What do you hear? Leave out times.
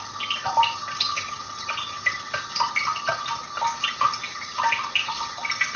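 Tabletop ceramic cascade fountain, water trickling from jar to jar in a continuous run of small irregular drips and plinks. Faint.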